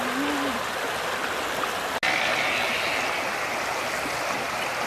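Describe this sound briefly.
Steady rushing of a shallow stream flowing over stones.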